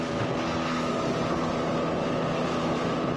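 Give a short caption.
Outboard engine of a 22-foot bay boat running steadily at speed, its drone mixed with the rush of spray and water along the hull. Wind buffets the microphone.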